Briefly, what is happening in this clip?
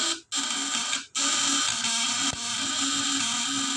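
Homemade fish-shocker inverter running under a light-bulb load: its vibrating contact breaker buzzing steadily with an even hum.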